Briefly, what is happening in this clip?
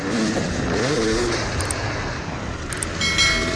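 Dirt bike engine being ridden hard, revving up and dropping back again and again as the rider accelerates and backs off between corners.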